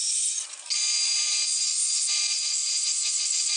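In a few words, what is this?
belt sander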